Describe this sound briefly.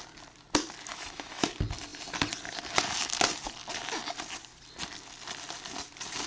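Plastic shrink wrap crinkling and tearing as it is stripped off a sealed cardboard box of trading cards.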